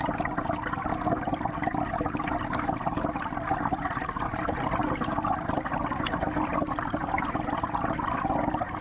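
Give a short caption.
Steady, even rushing and churning of water circulating in a 55-gallon aquarium, heard from underwater inside the tank.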